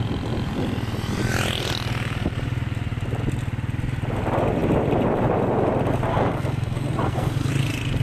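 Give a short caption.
Engine of a moving road vehicle running steadily, with road and wind noise on the microphone.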